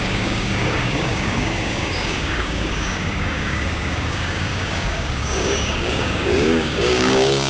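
Triumph Tiger 900's three-cylinder engine running at low speed on a slow ride through streets, with a brief rise and fall in engine pitch a little more than six seconds in.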